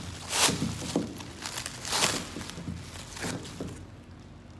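Thin black plastic bag crinkling as it is handled and opened, with two louder rustles about half a second and two seconds in, then quieter handling with a few light clicks.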